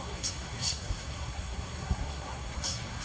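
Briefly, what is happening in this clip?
Birds calling.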